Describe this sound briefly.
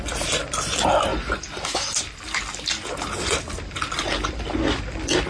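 Two people eating goat meat with their hands.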